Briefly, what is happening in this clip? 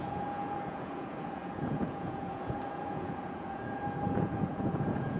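Distant engine drone from the bulk carrier and its harbour tug across the water, with a steady high whine held on one pitch throughout.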